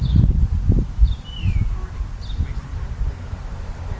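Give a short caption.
Small birds chirping.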